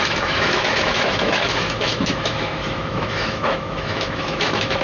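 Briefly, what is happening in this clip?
Clear plastic bags of small figure parts crinkling and rustling as they are handled, with irregular light crackles.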